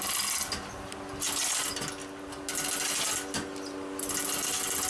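Manual chain hoist being hauled by hand: the steel chain rattles and clinks through the block in about four spells of pulling, lifting a refrigeration compressor of around 95 kg.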